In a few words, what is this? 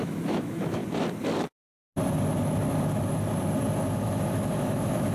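ferry engine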